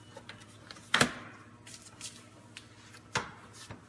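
Plastic cargo-area sill trim panel being pressed into place by hand, its clips popping into the body: a sharp snap about a second in and a second, smaller one a couple of seconds later.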